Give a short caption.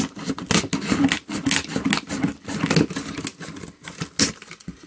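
Scissors cutting through packing tape on a cardboard box, a run of snips and scrapes with sharp clicks.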